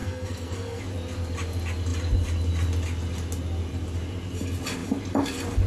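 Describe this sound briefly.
Hand wire whisk beating flour into an egg, sugar and oil batter, its wires clicking and scraping rapidly against a ceramic bowl.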